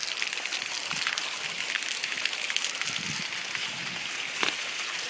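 Water from a plaza's ground-level fountain jets spraying and splashing onto wet paving tiles: a steady patter, with a sharper tap about three-quarters of the way through.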